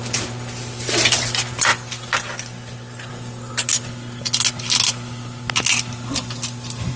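Savannah monitor crunching snail shells in its jaws: a scattered series of sharp cracks and clicks, the loudest about one and a half seconds in.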